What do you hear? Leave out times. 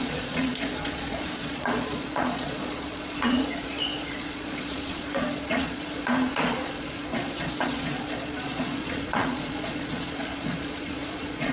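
Cashews and cumin seeds frying in hot oil in a non-stick kadai: a low sizzle with a wooden spoon tapping and scraping the pan.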